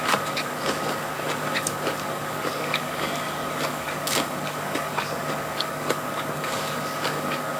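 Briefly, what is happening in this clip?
A person eating close to the microphone: crisp crunching bites and chewing.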